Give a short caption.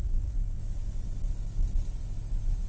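Cabin noise inside a moving 1941 Plymouth: a loud, steady low rumble of its flathead six engine and the road.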